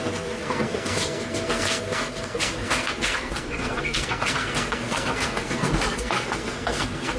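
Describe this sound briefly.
Hand cleaning of a kitchen countertop: a brush or cloth rubbing and scraping over the surface in short irregular strokes, with small knocks, as dry dust and debris are swept up.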